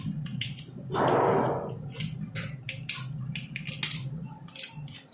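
Small sharp plastic clicks and scrapes as the parts of a 20 A SPN switch are pushed and worked together by hand to snap the cover on, with one louder rasp lasting about a second, beginning about a second in.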